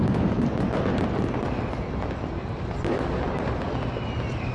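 Fireworks going off: a loud burst's boom fades at the start, then scattered crackling pops follow, with a sharp bang about three seconds in. A faint whistle glides downward near the end.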